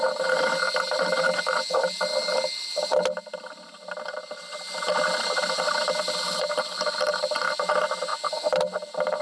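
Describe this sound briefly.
Shop vacuum running with a steady high whine as its hose is held to the metal wrench handle.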